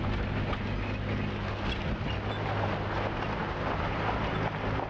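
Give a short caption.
Off-road vehicle driving on a rough dirt mountain track: a steady engine hum with tyre and road noise and small rattles, heard from inside the cab.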